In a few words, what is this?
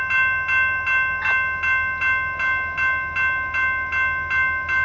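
crossing bell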